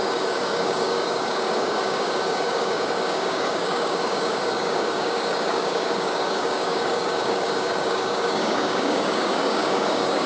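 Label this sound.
flowing water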